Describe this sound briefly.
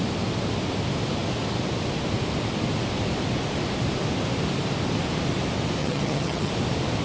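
A steady, even rushing noise with no tones or separate sounds in it.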